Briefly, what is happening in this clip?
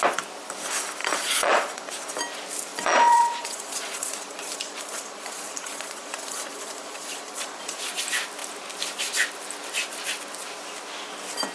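Hands kneading flour dough in a ceramic bowl: soft rubbing with scattered knocks and clinks of the bowl.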